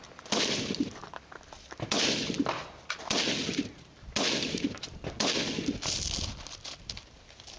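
Gunshots during a 3-gun match stage: about six single shots, roughly one a second, each with a short ring-out after it.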